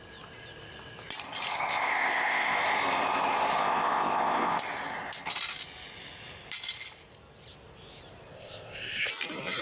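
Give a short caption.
Diwali anaar (fountain firework) spraying sparks under an upturned glass jar.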